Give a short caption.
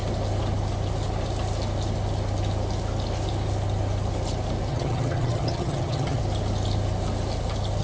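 Front-loading washing machine tumbling a load of laundry in its wash cycle: a steady low motor hum with water sloshing and trickling as the drum turns.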